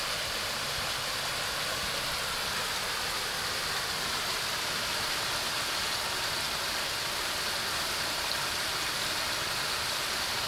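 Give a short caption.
Steady rushing wind noise outdoors.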